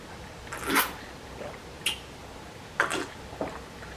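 A person gulping a cold drink from a glass, close to the microphone: about four swallows roughly a second apart, the first the loudest.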